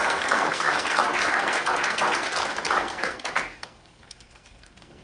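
Audience applauding, which dies away about three and a half seconds in to a few scattered claps.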